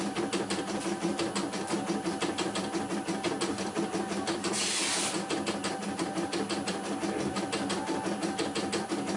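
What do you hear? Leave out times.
CNY E900 computerised embroidery machine stitching out a design: a steady motor hum with a rapid, even ticking of the needle.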